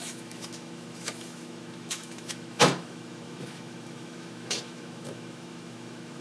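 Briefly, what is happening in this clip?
Scattered light clicks and taps of small quadcopter parts being handled and fitted together on a workbench.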